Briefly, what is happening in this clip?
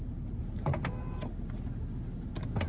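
Electric motor of a 2015 Jaguar XJL's power tilt-and-telescopic steering column, running in three short spurts as the column adjuster is worked.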